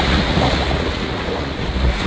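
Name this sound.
river rapid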